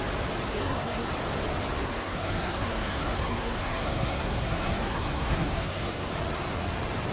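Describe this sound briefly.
Loud, steady static-like noise filling the whole range from deep bass to high hiss. It is a layered noise effect added over a logo's soundtrack until the original audio is buried.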